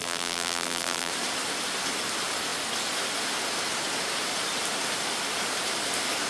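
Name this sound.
rain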